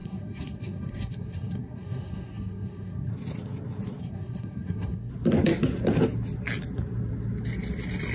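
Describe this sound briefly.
Scissors snipping through fabric and interfacing seam allowance as it is trimmed.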